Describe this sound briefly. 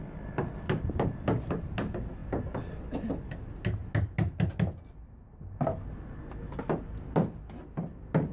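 Boat-builders' hand tools knocking on timber: irregular hammer strikes, some in quick runs, over a steady low rumble.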